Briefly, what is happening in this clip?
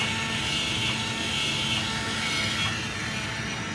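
Small battery-driven electric motor turning the fan and core stages of a 3D-printed Trent 900 model jet engine at about 72 RPM: a steady whir with several held tones.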